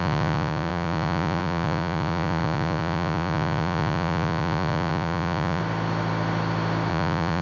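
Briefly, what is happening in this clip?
Circular sawmill running steadily, its large head-saw blade spinning free without cutting, a constant low drone.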